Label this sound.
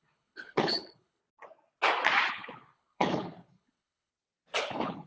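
burpees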